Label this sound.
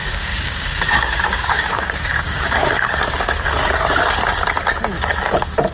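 wok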